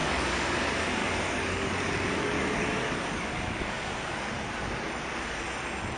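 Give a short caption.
Road traffic on a city street: cars, vans and a truck passing one after another.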